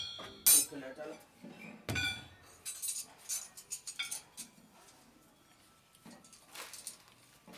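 Tools striking the iron parts of a fodder chaff cutter, sharp ringing metal clanks: a loud strike right at the start, another just under a second in and a third about two seconds in, followed by lighter clinks.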